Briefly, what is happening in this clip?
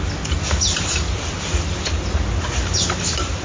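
Scattered light clicks and clinks of metal spoons against a serving plate and small glass bowls while eating.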